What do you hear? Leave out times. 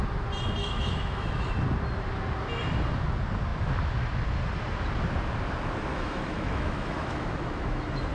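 Steady road-traffic noise from cars on a street.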